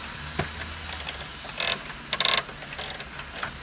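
Plastic clicks and short bursts of rapid ticking from an old car cassette radio's knobs and buttons being worked by hand: a single click about half a second in, then two brief ratcheting runs around the middle.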